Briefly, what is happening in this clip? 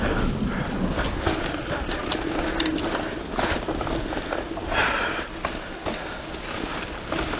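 Mountain bike rolling fast down a trail over dirt and wooden boards: steady tyre noise with frequent knocks and rattles from the bike.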